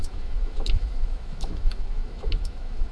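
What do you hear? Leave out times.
Inside a Pontiac Vibe rolling slowly: a steady low rumble of the car in motion.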